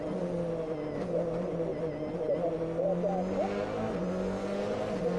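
Citroën Xsara WRC's turbocharged four-cylinder engine heard from inside the cockpit, running hard at high revs. The car drops from fourth to second gear and the engine note climbs a little about two and a half seconds in as it pulls under full throttle.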